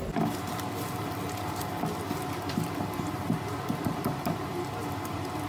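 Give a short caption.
Silicone spatula stirring and scraping egg and corned beef around a nonstick frying pan, with scattered light knocks of the spatula against the pan.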